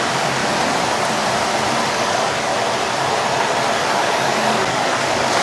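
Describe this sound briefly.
Several model trains running together around a tabletop layout: a steady whirring rumble of their small electric motors and wheels on the track, with a faint low hum underneath.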